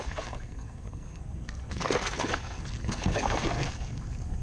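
Hooked trout thrashing at the surface beside a kayak, splashing the water in two bursts, about two and three seconds in.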